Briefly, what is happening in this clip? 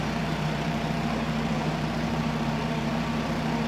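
A heavy truck engine running steadily.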